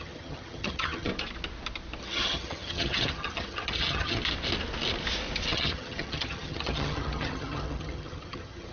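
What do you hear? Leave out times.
Screwdriver and hand-handling noises at a hot tub circulation pump: scattered clicks, knocks and rattles of plastic and metal as the bonding strip is removed and the pump is unscrewed from its base.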